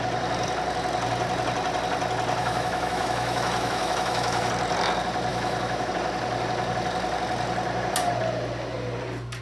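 Manual knee mill spindle running while an end mill cuts a flat on a small brass valve part, a steady machining whine. About eight and a half seconds in there is a click, then the spindle winds down with a falling pitch.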